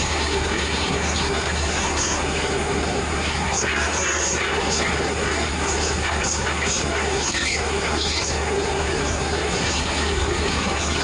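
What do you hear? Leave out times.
Bird calls in short clusters of chirps and rising whistles.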